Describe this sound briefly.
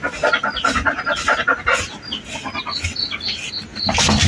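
Labrador retriever panting in quick, rhythmic breaths while a deshedding comb is pulled through its coat.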